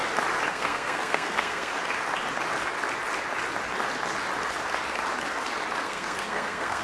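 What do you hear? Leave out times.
Audience applauding.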